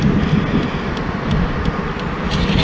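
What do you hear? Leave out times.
Riding noise of a bicycle: wind on the camera microphone and tyres rolling on concrete, a steady low rumble.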